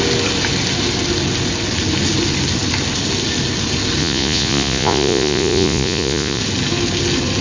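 Wagyu beef steaks sizzling steadily on a hot teppanyaki griddle.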